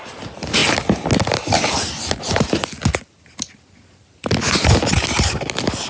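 Handling noise: scattered clicks, taps and rustles as yellow wooden pencils and a plastic pencil box are moved about on carpet, with the phone itself being handled. The sound drops out almost completely for about a second a little past the middle.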